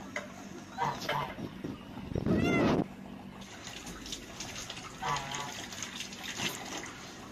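A cat meowing a few times. The loudest meow comes about two and a half seconds in and lasts about half a second, with softer, shorter meows around it.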